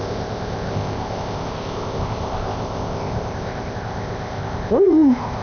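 Small mountain stream rushing steadily over rocks and a low cascade. About four and a half seconds in, a short, loud voice sound slides downward in pitch, like a man's brief 'ooh' as the trout is netted.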